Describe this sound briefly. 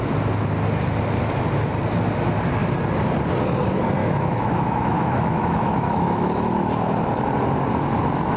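City street traffic heard from a moving bicycle: a steady loud rush of passing cars, motorcycles and a bus.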